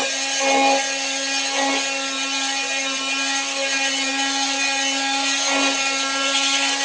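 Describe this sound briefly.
Handheld power tool running at a steady pitch while it is pressed against material.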